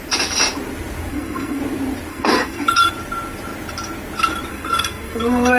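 A metal spoon clinking against a drinking glass while a drink is stirred: a few separate clinks, the loudest about two and a half seconds in, with the glass ringing faintly after the later ones.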